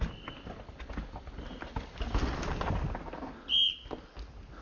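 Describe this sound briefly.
Downhill mountain bike ridden hard over a rough dirt and root trail: tyre noise with repeated knocks and rattles from the bike, louder in two stretches and easing off in between.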